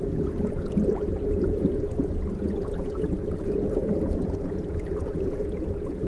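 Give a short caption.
Aquarium water bubbling and churning steadily from aeration.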